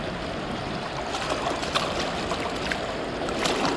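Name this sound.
river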